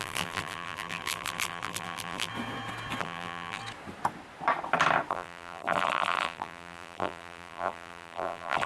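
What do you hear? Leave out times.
Small metal parts clicking and tapping as screws are fitted into a machined aluminium block.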